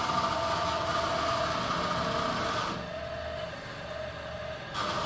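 Lely Astronaut robotic milking machine running: a steady two-note mechanical whine over a hiss. The hiss drops out about two and a half seconds in and comes back about two seconds later.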